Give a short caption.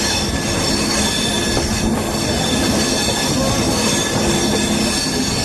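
Passenger train of LHB coaches running through a curve, heard from an open coach doorway. The wheels rumble steadily on the rails under a continuous high squeal of wheel flanges against the curved track.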